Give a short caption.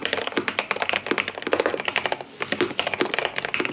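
Fast typing on a Rama Works U80-A Seq2 mechanical keyboard with a brass plate, lightly lubed InfinityKey Cow switches, ePBT keycaps and PE foam and tape mods: a dense stream of keystrokes.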